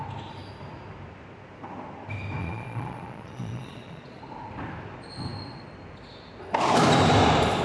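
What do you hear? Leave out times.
Racquetball rally: a string of sharp cracks as the ball is struck and hits the walls, each ringing out in the enclosed court, with short high sneaker squeaks on the hardwood floor between the hits.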